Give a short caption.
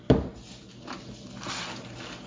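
Close-up eating sounds: soft chewing with small mouth clicks and rustling as French fries are picked from a carton and eaten.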